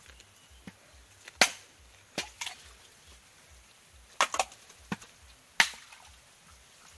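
Machete blade striking husked coconuts to split them in half for copra: about seven sharp chops at irregular spacing, some coming in quick pairs.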